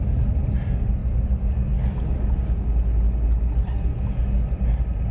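A train running past close by in a tunnel: a loud, steady low rumble with a constant low hum, unchanging throughout.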